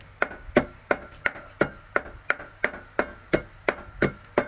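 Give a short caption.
Wooden pestle pounding papaya salad in an earthenware Thai mortar (krok).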